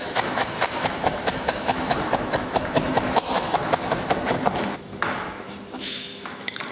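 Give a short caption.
Tap water running onto salmon steaks in a plastic colander in a steel sink.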